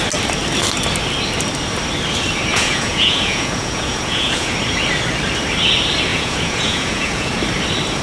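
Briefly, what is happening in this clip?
Forest birds chirping and calling almost without a break, over a steady high-pitched whine.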